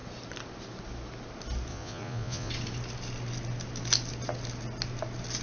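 Small clicks and light rustles of fingers working a soft polymer clay fin onto a clay tail on patty paper, with one sharper click about three and a half seconds in, over a steady low hum.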